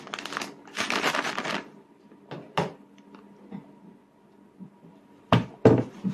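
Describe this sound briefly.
Mealtime handling noises at a table.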